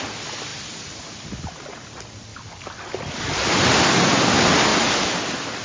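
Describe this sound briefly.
Small waves washing up onto a sandy beach.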